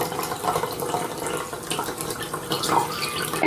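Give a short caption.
Black bean canning liquid pouring from a tipped glass mason jar into a stainless steel bowl.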